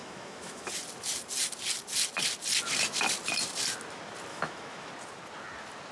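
Stone roller rubbed back and forth on a flat granite grinding stone (ammikkallu), crushing dried red chillies with cumin and fennel seeds: a quick run of rasping, gritty strokes from about half a second in to about three and a half seconds in, then one sharp tap.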